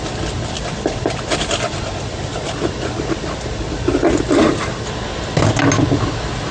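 Serrated knife sawing through a griddled sandwich on toasted rye on a plastic cutting board: faint crisp crunches of the crust, with a louder crunch and clatter near the end as the halves come apart.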